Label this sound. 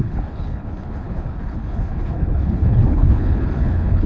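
wind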